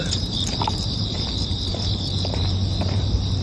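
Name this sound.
insects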